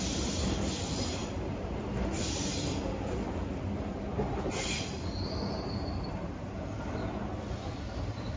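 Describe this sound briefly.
Double-deck electric suburban train pulling away: its motors whine, rising in pitch as it gathers speed.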